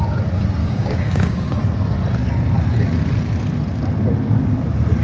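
Engines of a group of motorcycles, Harley-Davidsons among them, running steadily during a motorcycle run.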